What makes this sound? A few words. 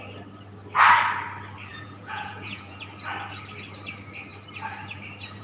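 dog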